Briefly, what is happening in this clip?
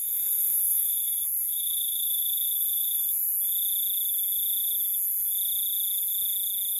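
Night insects trilling.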